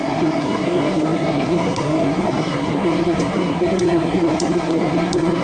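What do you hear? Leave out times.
Interior of a c2c Class 357 Electrostar electric multiple unit on the move: a steady whine from the traction motors over the rumble of the wheels on the rails, with a few sharp clicks scattered through it.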